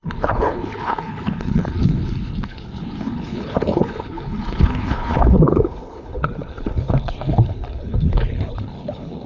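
Muffled underwater sound from a camera submerged in shallow sea water: sloshing and gurgling with scattered clicks and knocks, and a louder rushing surge a little past halfway.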